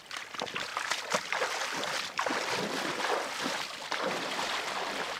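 A person in rubber waders wading through shallow sea water, legs sloshing and splashing with each step in an irregular run of splashes.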